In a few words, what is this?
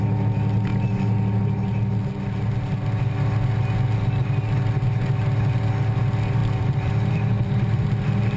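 boat engine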